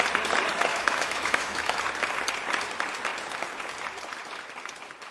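Applause, many hands clapping, fading out steadily toward the end.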